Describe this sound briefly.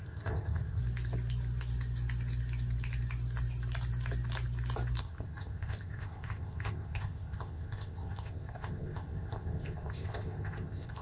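A cat licking a paste treat (Churu) from a small dish.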